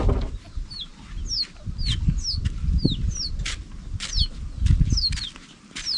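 A bird calling in short high chirps that fall in pitch, about two a second, over irregular low thuds of footsteps on dry ground.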